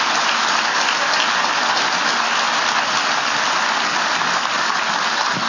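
Large auditorium audience applauding steadily, a dense wash of many hands clapping, easing off slightly near the end.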